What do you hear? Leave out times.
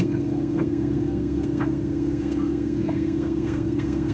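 Steady machine hum with one strong low tone, heard from inside a Saab 340B+ cabin while the near propeller stands still.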